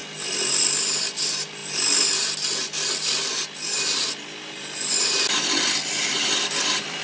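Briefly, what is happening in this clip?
Lathe turning tool cutting a spinning block of wood.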